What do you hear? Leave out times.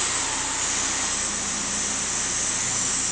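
A woman hissing like a snake on a long exhale, a steady high 'sss' held without a break.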